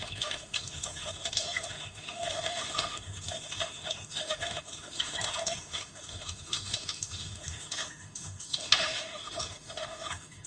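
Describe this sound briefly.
Thin stream of tap water running onto a wire birdcage and splashing and dripping into a stainless steel sink.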